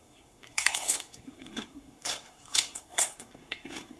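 Close-miked chewing of a loaded tortilla chip from a plate of nachos: a series of sharp, crisp crunches, roughly one every half second.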